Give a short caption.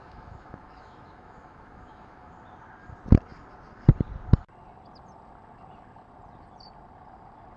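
Sharp knocks against a steady outdoor background hum.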